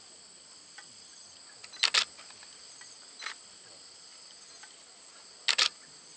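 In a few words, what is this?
insects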